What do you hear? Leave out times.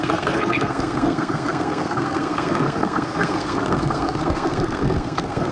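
Steady rushing of wind on the microphone and water streaming along a Santana 525 sailboat's hull while it sails.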